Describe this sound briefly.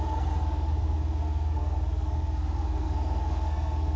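Steady drone of a Piper Cherokee Six's six-cylinder piston engine and propeller in cruise flight, heard inside the cabin.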